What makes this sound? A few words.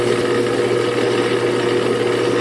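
metal lathe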